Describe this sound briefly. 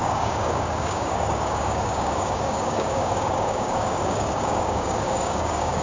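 Crickets chirping in a steady, continuous high-pitched chorus over a low even background hiss.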